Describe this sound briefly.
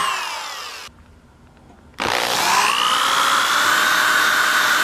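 DeWalt random orbital sander running on the steel head of a hatchet with coarse, about 100-grit paper, a steady whine.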